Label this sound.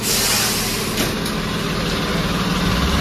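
fire truck siren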